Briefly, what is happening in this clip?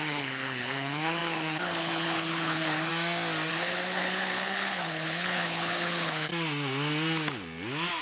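Poulan gas chainsaw cutting into the trunk of a silver maple, its engine pitch dipping and recovering again and again as the chain bogs in the wood.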